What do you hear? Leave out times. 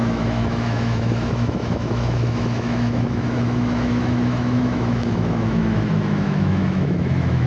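Motorcycle engine running steadily at cruising speed, with wind noise on the microphone.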